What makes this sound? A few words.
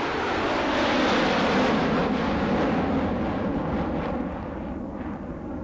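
whitewater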